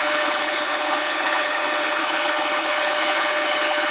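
Metal lathe at about 200 RPM taking a dry cut on a stainless steel bar with a carbide insert, no cutting oil: a steady hiss with a constant whine.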